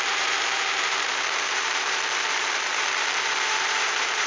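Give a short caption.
Electric motor and propeller of an FPV radio-controlled plane running steadily in cruise, heard from on board as a steady drone of several tones under an even hiss.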